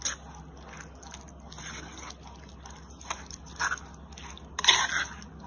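A spatula mixing chopped vegetables and yoghurt in a clay pot, giving a few short stirring and scraping sounds; the loudest comes about four and a half seconds in. A steady low hum sits underneath.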